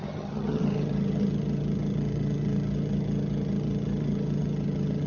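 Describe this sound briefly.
Smarter Tools 2000-watt inverter generator with a Yamaha MZ80 single-cylinder engine, running under heavy load.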